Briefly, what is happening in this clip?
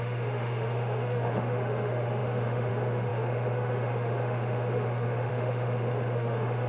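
Sunnen cylinder-honing machine running with a steady, even hum from its motor and honing-oil pump.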